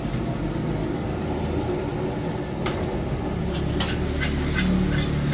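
Fried rice sizzling in a steel wok, stirred with a metal ladle that scrapes and knocks against the pan. There is one knock about halfway through and a quick run of knocks in the last two seconds.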